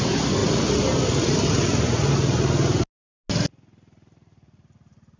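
A loud, steady engine running close, with a low rumble under a dense hiss. It cuts off abruptly about three seconds in, returns for a fraction of a second, and then gives way to faint, quiet background.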